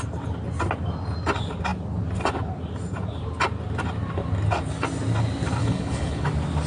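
Light, irregular clicks and ticks of thin steel wire being wound tight around a steel rod spear shaft, over a low steady hum.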